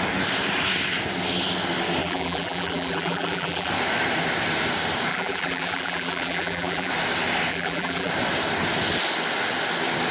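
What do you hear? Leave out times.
Beech B100 King Air's twin Garrett TPE331 turboprop engines running steadily, propellers turning: a constant high turbine whine over a lower propeller drone.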